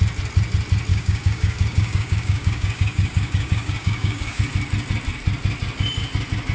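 2001 Royal Enfield Bullet 350 Electra's single-cylinder four-stroke engine idling just after a kick start, a steady low thump at about five or six beats a second.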